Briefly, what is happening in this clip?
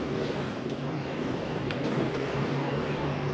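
Jeep Wrangler TJ's engine running steadily at low revs as it crawls down a rough off-road trail, with a few faint knocks and rattles over the rocks.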